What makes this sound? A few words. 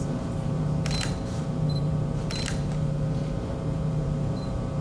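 camera shutter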